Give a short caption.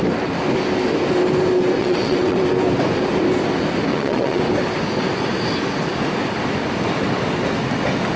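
Heritage passenger carriages of a steam-hauled train rolling slowly through station pointwork: a steady rumble of wheels on rail.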